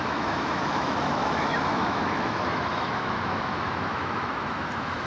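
Steady road traffic noise from cars and a van moving along a multi-lane street: an even hum of engines and tyres.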